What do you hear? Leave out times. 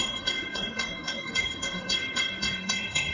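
Railroad grade-crossing warning bell ringing in a rapid, even series of dings while the crossing gates lower.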